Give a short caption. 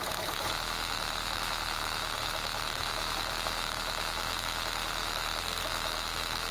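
Kawasaki Zephyr 550's air-cooled inline-four engine running steadily at idle.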